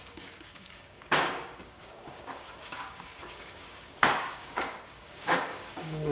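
Plastic trigger spray bottle squirting wax and grease remover in short hisses, about a second in and again about four seconds in, with a cloth rag rubbing over bare sheet metal between them.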